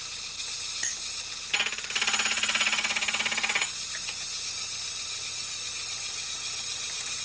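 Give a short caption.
Milling machine with a gear cutter running, taking test cuts into the clock barrel's rim to set tooth depth.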